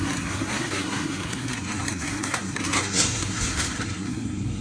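Gloved hands rustling and pressing loose potting soil around the base of a newly planted sapling, with scattered short crunches, the clearest about three seconds in. A steady low mechanical hum runs underneath.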